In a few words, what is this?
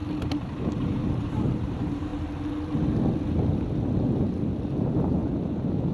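wind noise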